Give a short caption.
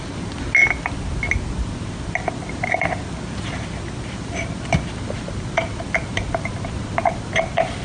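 Screwdriver tip clicking and scraping against a metal oil filter housing cap while prying out the old O-ring: irregular sharp metallic ticks, each with a short ring.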